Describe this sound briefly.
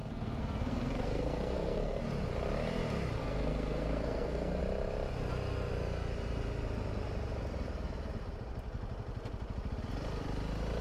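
Honda CRF300 Rally's single-cylinder engine running as the motorcycle rides at low speed.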